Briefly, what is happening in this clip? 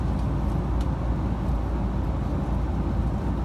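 Steady rumble of a Boeing 767-300's cabin noise: engines and airflow.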